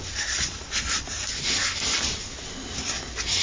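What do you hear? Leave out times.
Cloth rubbing and wiping over a motorcycle's front brake caliper and pistons wet with brake cleaner: faint, intermittent scrubbing and rustling, in short strokes with small pauses between them.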